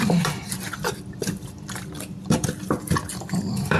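Raw beef ribs being turned over in a glass baking dish: wet, sticky handling of the meat with scattered clicks and knocks of a wooden spatula against the dish, the sharpest knock near the end.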